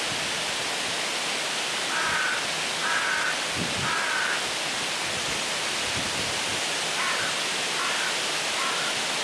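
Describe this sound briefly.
Steady outdoor hiss.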